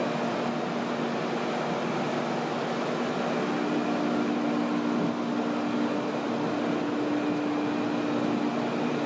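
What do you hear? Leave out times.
Waste plastic film washing and recycling line running: a loud, steady machine din of electric motors and rotating equipment, with a constant low hum.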